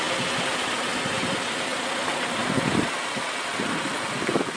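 A car engine idling steadily under outdoor background noise. Two dull bumps come about two and a half seconds in and again near the end.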